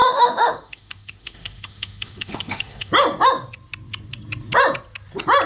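Dog barking in several bursts: a run of barks at the start, then more barks about three seconds in, about five seconds in and near the end.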